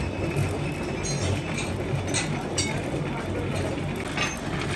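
Foundry machinery running with a steady low rumble and hum, with a handful of sharp metallic clinks in the middle and near the end.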